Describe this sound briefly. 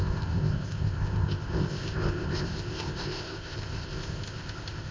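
Steady wind rush and low rumble on a GoPro riding with a mountain bike at speed over rough ground, with small clicks and rattles now and then.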